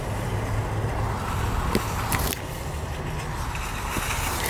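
Car cabin noise: a steady low rumble of the car heard from inside, with a few brief clicks and knocks.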